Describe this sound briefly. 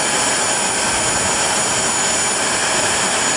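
Jet turbine running steadily on the ramp: an even rush with several steady high whine tones on top.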